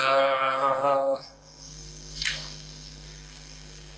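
A man's voice holding one drawn-out note for about a second and a half, then cutting off. The steady low hum of a public-address microphone follows, with a single sharp click about two and a half seconds in, as the microphone is handled.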